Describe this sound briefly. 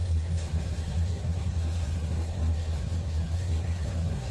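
Tofu sizzling as it fries in oil in a wok over a gas flame.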